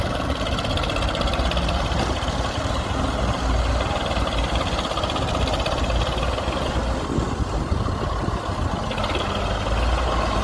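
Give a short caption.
Diesel farm tractor engine running, its pitch wavering and dipping.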